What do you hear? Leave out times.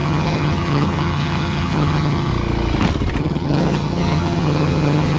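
Yamaha WR250F four-stroke single-cylinder dirt bike being ridden: the engine runs steadily and revs up and drops back several times.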